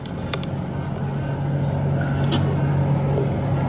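Ride inside a moving vehicle: a steady low engine and road hum that grows a little louder after the first second.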